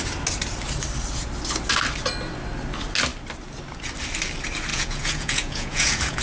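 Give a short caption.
Paper leaves and paper flowers crinkling and rustling against a dry twig wreath as a leaf is tucked in by hand, with scattered small clicks and crackles.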